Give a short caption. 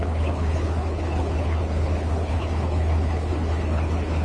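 Scattered short, faint bird calls over a steady low rumble.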